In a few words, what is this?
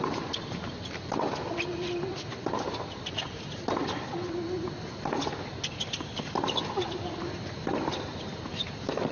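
tennis racquet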